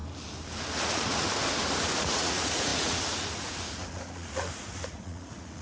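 Soft rustling and a few faint light taps from a cat moving about beside a plastic ball toy, over a low steady hum.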